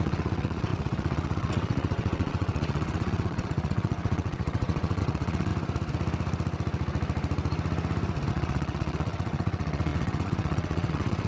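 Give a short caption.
1970 Sears SS14 garden tractor's engine running steadily at an even speed.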